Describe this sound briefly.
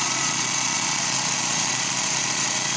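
Electric hospital bed's actuator motor running with a steady, even hum as it moves the hinged backrest section of the deck.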